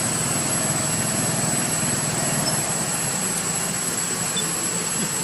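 Steady outdoor background hiss with a thin, continuous high-pitched whine over it; no distinct event stands out.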